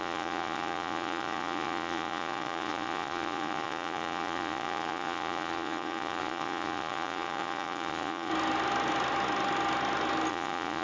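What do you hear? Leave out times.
Standard 8 cine projector running steadily: a constant mechanical whirr from its motor and film transport, with a steady hum tone over it.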